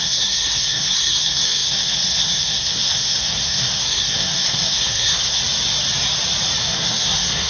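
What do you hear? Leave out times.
Steady outdoor background ambience: a constant high-pitched drone over a low rumble, without change and with no monkey calls.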